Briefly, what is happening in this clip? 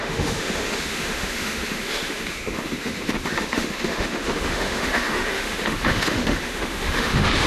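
Wind buffeting the microphone over the rumble of mountain-bike tyres on a rough dirt trail, with scattered clacks and rattles.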